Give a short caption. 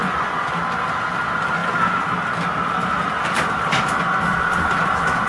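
Model freight trains running on a model railway layout.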